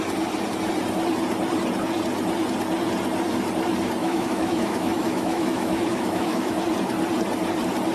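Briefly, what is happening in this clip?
Banknote production machinery running.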